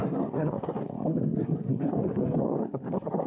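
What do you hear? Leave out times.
Strong mountain wind buffeting a phone microphone.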